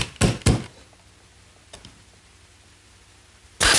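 Brad nailer driving brads to fasten a drawer back: four sharp shots in quick succession, then a louder bang near the end.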